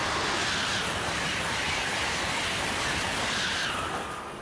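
Amtrak Acela Express high-speed trainset passing through at speed: a loud, steady rush of wheels on rail and moving air, which fades about four seconds in as the train goes by.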